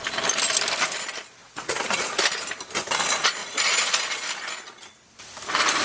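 Small hard casters of a low dolly loaded with a car's front subframe, brakes and suspension, rolling over gritty asphalt with a rattling, grinding noise. It comes in three stretches with short pauses between them.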